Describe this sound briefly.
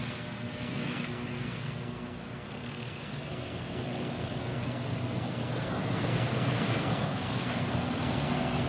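5.7-litre V8 engine of a 2013 Ram 2500HD pickup running at a steady idle.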